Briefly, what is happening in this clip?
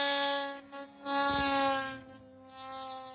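Snowmobile engines revving hard at a high, steady pitch as sleds plough through deep powder.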